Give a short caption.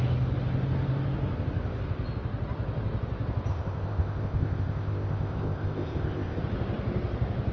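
Steady road traffic: a continuous hum of passing vehicle engines, with jeepneys, cars and motorcycles on the street.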